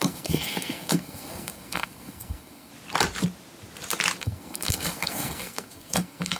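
Hands poking and kneading a fluffy slime, making scattered sticky clicks and pops with quiet gaps between them.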